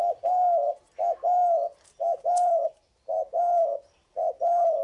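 Caged spotted dove cooing in a steady series: five two-part coos about a second apart, each a short note followed by a longer one.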